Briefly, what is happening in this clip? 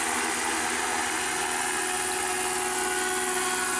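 Radio-controlled scale NH90 model helicopter running: a steady whine from its motor and drive with the rotor noise, as it goes from sitting on the pad to flying.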